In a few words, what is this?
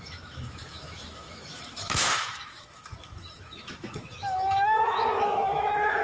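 air pistol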